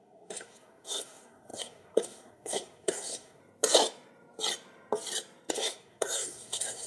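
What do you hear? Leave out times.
A metal spoon stirring and scraping a dry, crumbly roasted chickpea-flour mix around a metal kadhai.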